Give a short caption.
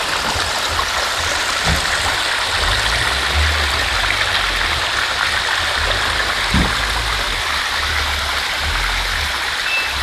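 Muddy floodwater rushing and splashing in a steady stream over a dirt road.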